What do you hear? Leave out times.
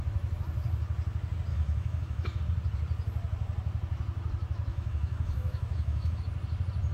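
A small engine running steadily, a low rumble with a fast even pulse.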